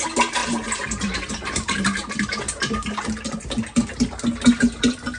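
Fabric softener glugging out of an upturned plastic bottle into a glass dispenser jar, in a quick run of gulps that come faster and louder toward the end.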